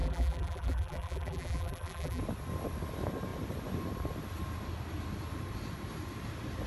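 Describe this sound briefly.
V/Line N class diesel-electric locomotive passing close by with its N type carriages.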